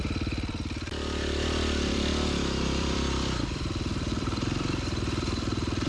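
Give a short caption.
2009 KTM 530 EXC single-cylinder four-stroke dirt bike engine running steadily under way on a trail ride.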